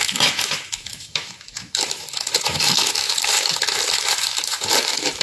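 Clear plastic bag crinkling as hands work it, in short bouts at first and then steadily from about one and a half seconds in.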